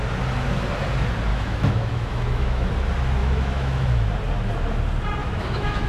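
Street traffic: a vehicle engine running close by with a low steady hum that eases off about four seconds in, over a steady hiss of road noise.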